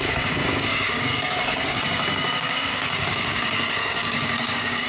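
Electric hand mixer running steadily as its beaters whip chocolate pancake batter in a glass bowl. From about one and a half seconds in, a rattle of rapid clicks joins it as the beaters knock against the glass.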